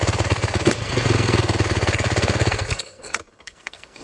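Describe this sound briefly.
Honda CRF450 dirt bike's single-cylinder four-stroke engine running and being revved, its pitch rising and falling with the throttle.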